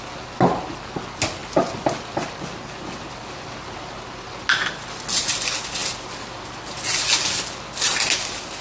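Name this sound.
dishes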